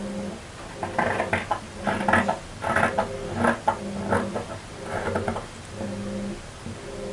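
Large scissors snipping through blouse fabric along a chalk line: a run of faint, soft cuts, about one a second.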